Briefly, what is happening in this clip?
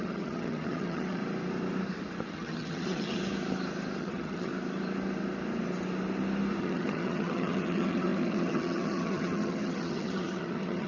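Rental go-kart engine running under load, its pitch rising and falling repeatedly as the throttle is opened and eased through a lap.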